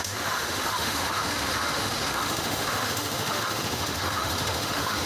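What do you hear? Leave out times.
A construction-site machine engine runs steadily with a strong low hum.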